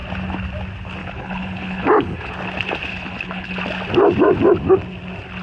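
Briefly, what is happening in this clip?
A dog barking.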